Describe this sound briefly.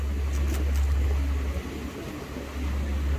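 Sportfishing boat under way: a heavy low rumble with wind on the microphone and the rush of water from the wake.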